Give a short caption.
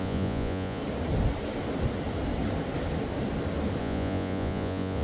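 Wind buffeting the microphone over a steady rushing noise.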